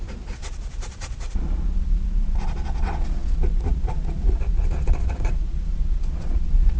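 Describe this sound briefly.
Steel dip-pen (G-pen) nib scratching across paper in quick hatching strokes.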